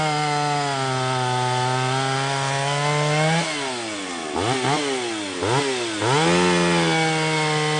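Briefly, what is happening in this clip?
Old Stihl 031 AV two-stroke chainsaw cutting through seasoned oak in three long cuts, its engine held at a steady pitch under load in the wood.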